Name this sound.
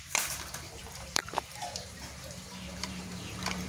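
pliers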